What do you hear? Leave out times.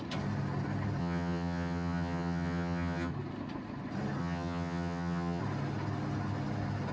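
Tractor-driven PTO wood chipper running.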